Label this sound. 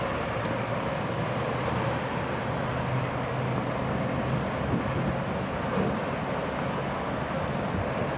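traffic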